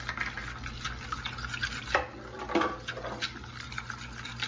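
A metal spoon stirring a watery mix of warm water, yeast, sugar, egg and oil in a plastic mixing bowl: quick light clinks and scrapes of the spoon against the bowl with the swish of the liquid.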